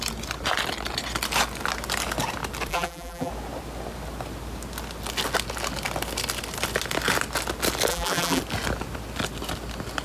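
Foil trading-card pack wrapper crinkling and tearing as it is opened by hand, in irregular crackles with a quieter pause in the middle; the loudest crackle comes near the end.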